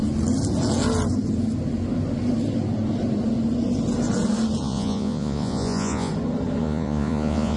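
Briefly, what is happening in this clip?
A pack of Brisca F1 stock cars racing, their V8 engines running loud and continuous under hard throttle.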